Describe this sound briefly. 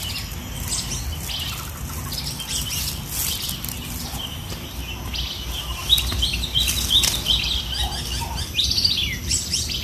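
Wild birds chirping and calling, many short chirps through the whole stretch, over a steady low background hum.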